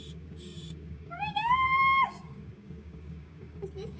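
A person's high-pitched squeal: one long call, starting about a second in, that rises and then holds before cutting off abruptly, after two short very high squeaks at the start.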